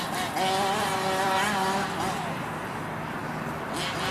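Small two-stroke petrol engine of an FG radio-controlled monster truck running under throttle, its pitch rising to a peak about one and a half seconds in, then dropping and easing off before picking up again near the end.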